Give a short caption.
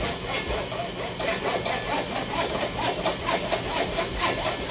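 Hand hacksaw sawing through a rotary switch's plastic stem to cut the cap off, in quick, even back-and-forth strokes.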